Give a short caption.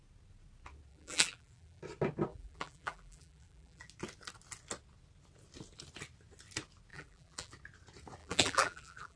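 Soft rubber unicorn stress toy being squeezed and stretched by hand: faint, irregular crackling and squishing.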